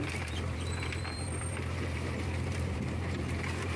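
Engines of a Red Rhino 5000 concrete crusher and its loader running steadily with a low drone. There are a few sharp knocks of concrete rubble being tipped into the hopper and crushed, one just after the start and one about three seconds in.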